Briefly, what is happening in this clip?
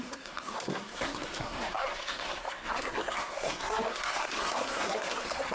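Hikers' footsteps splashing and sloshing through a shallow river over the steady rush of flowing water, with brief voices.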